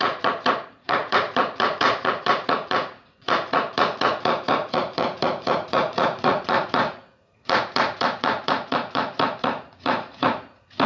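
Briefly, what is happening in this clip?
Kitchen knife slicing a zucchini into rounds on a wooden cutting board.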